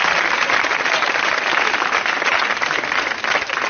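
Audience applauding after a stand-up punchline, a dense patter of clapping that thins out near the end.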